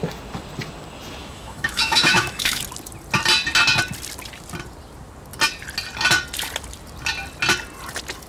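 Water splashing in several short, separate splashes at uneven intervals.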